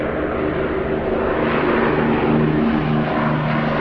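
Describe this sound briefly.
Avro Lancaster's four Rolls-Royce Merlin V12 engines droning steadily as the propeller-driven bomber flies past low overhead.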